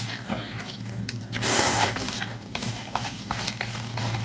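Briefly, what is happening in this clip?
A person eating spicy Samyang instant noodles from a cup with chopsticks: several wet slurps between stretches of chewing.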